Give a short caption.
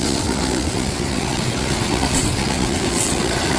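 Freight train rolling past close by: a steady heavy rumble of the cars, with occasional clicks of the wheels over the rail joints.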